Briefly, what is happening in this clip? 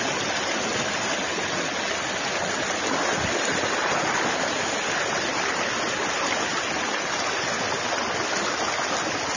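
Shallow, rocky creek flowing over stones: a steady rush of running water.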